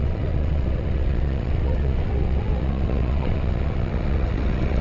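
Parked car's engine idling, a steady low rumble picked up by a camera on its hood, with street noise around it.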